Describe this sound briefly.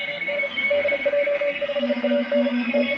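Homebuilt shortwave receiver picking up amateur-radio Morse code (CW) contest signals over band hiss: several beeping tones at different pitches key on and off at once.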